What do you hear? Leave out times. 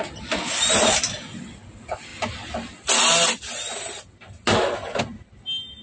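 Cordless drill-driver backing screws out of a flat-screen TV's plastic back cover.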